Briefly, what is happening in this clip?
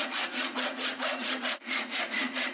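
Wood lathe running with a turning tool cutting into a small spinning wooden blank: a steady motor tone.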